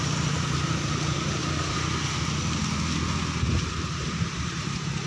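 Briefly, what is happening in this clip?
A small engine running steadily at a low, even hum.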